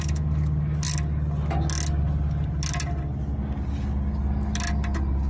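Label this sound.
ratchet wrench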